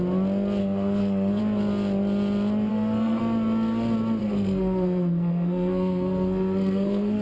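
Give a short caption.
Renault Clio Kit Car rally engine at high revs, heard from inside the stripped, roll-caged cabin: the engine note keeps rising and falling through the gears and corners, with a few brief dips in loudness.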